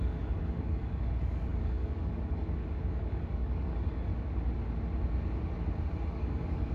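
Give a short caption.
Steady low rumble of engines running during ferry cargo handling.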